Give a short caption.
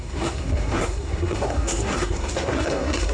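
Close-up crunching and chewing of matcha-dusted shaved ice.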